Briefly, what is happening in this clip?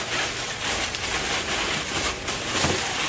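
Tissue paper rustling and crinkling as a sneaker is pulled out of its shoebox.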